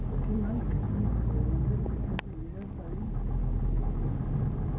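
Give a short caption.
Steady low rumble of a car's engine and tyres heard from inside the cabin while driving.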